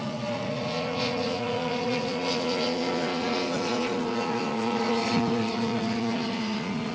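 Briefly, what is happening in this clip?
Gasoline-engined radio-controlled Pitts Special model biplane in flight, its engine and propeller giving a steady drone whose pitch wavers slightly.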